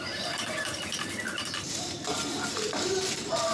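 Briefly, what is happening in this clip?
A wooden spatula stirring and scraping dried red chillies, curry leaves and sliced garlic in a nonstick pan, with a light sizzle and irregular clicks as the spatula knocks the pan.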